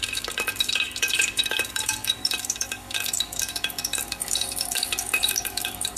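Bay leaf and whole spices crackling and sputtering in hot oil and ghee at the bottom of a pressure cooker, a dense run of small pops.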